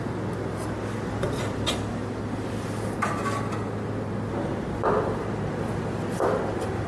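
Kitchen knife chopping on a plastic cutting board: a fast run of chops ends just after the start, then in the second half come a few single sharp knocks, spaced about a second apart, as a tomato is cut.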